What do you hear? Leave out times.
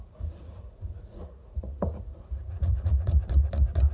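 Chef's knife chopping garlic cloves on a cutting board.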